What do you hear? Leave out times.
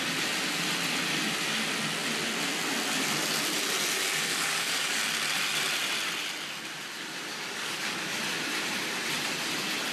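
Plarail battery-powered toy train running on plastic track: a steady whirring and rattling of the motor and wheels.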